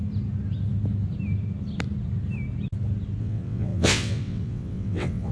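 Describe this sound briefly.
A whip being swung and cracked.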